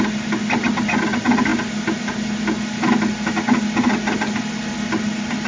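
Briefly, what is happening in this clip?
Macintosh SE booting: its internal disk drive chatters and ticks in irregular spells as it loads the system, over the computer's steady hum.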